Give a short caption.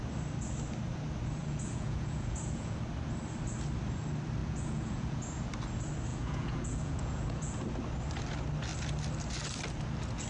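Electric mobility scooter riding along: a steady low hum from its drive motor.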